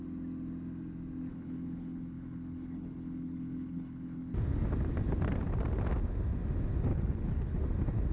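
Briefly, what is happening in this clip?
Boat's outboard motor running at a steady drone.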